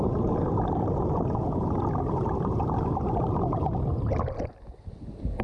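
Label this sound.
underwater water noise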